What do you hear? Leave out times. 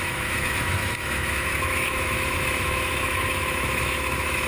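Racing kart engine running hard, heard from onboard the kart.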